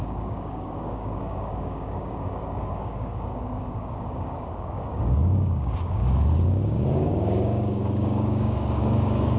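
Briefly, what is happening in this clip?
Audi S4's engine pulling hard, driven on lake ice, its revs rising and falling with throttle and gear changes.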